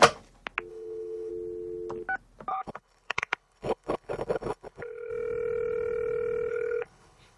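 Telephone call being placed: a clack near the start, a steady dial tone, then two short keypad tones as the two-digit directory-enquiries number 12 is dialled, followed by a few clicks. After a pause of about a second and a half, a ringing tone sounds for about two seconds as the line rings at the other end.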